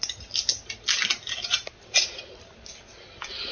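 Wrapper of a beef stock cube crinkling and tearing as it is picked open with the fingers: quiet, irregular crackles, with a brief soft rubbing near the end.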